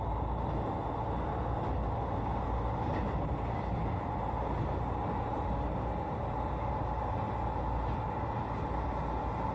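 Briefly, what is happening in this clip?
Electric commuter train running along the track, heard from inside the front car.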